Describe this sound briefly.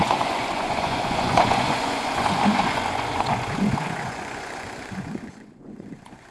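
Minibus engine running as the van drives up on gravel and stops.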